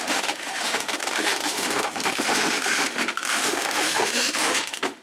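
Clear plastic clamshell packaging crackling and creaking as a toy's saucer section is pried out of it. The crackling stops shortly before the end.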